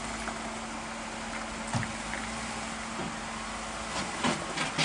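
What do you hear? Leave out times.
Jeep Wrangler Unlimited running at low revs as it crawls over rock, with tyres grinding over rock and gravel.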